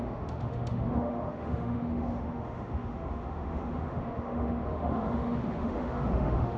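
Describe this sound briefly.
Puma helicopter flying overhead.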